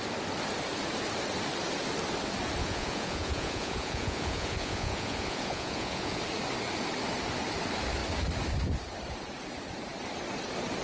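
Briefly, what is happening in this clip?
Rushing water of a wilderness river, a steady, noisy flow.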